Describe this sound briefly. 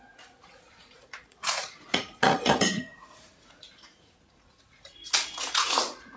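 Pani puri being eaten: crisp puri shells cracking and crunching.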